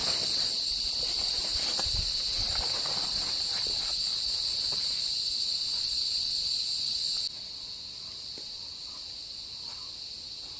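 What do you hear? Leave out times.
Rainforest insect chorus: a steady, high-pitched drone of many insects in two bands.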